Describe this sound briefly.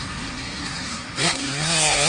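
Dirt bike engines on a motocross track. One holds a fairly steady pitch.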